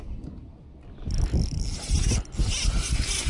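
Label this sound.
fishing reel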